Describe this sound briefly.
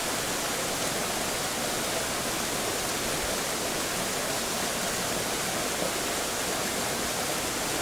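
Waterfall: water pouring and splashing in a steady, dense rush.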